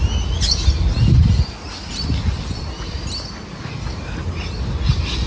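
Outdoor ambience with birds chirping on and off, short high calls and little rising glides, over a low rumble that eases after the first second and a half.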